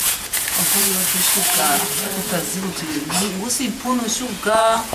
Lwiindi Ground, Sinazongwe, Zambia - how to make Saccaranda Drink...
Bina Annet tells us how to produce “Saccaranda Drink” which contains Moringa and lots of sugar ...